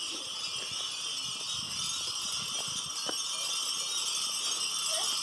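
Many glass furin wind chimes ringing together, a continuous tinkling wash of overlapping high tones, with a low irregular rumble underneath.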